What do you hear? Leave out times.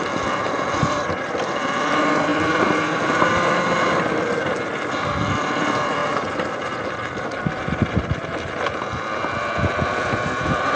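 Talaria electric dirt bike riding a trail: the motor's whine rises and falls in pitch as the rider speeds up and slows down, over wind rush on the microphone, with knocks and rattles from bumps along the way.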